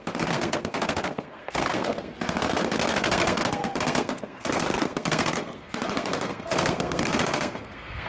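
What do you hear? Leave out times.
Sustained automatic gunfire from several light machine guns and rifles firing at once: long overlapping bursts of rapid shots with only a few brief lulls.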